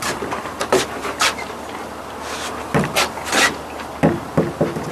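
A cotton T-shirt being unfolded and handled: several short fabric rustles and rubs, spread out and loudest a little past halfway.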